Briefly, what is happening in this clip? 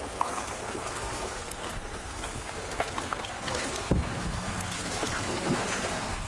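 Kayak being paddled through calm water: paddle blades dipping and splashing, and water running along the hull, with steady wind noise on the deck-mounted camera's microphone.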